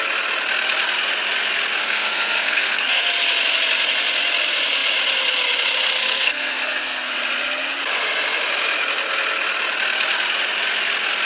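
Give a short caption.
Radio-controlled toy tractor's drive running steadily with a whir and rattle.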